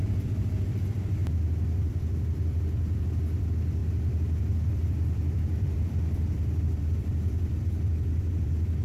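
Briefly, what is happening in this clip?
Train's diesel engine running steadily, a loud low drone heard from the driving cab at the front of the train, with the rumble of the train running along the track.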